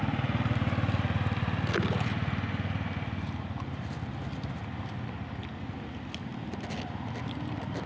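A steady low rumble like a small engine running. A short rising squeak comes about one and a half seconds in.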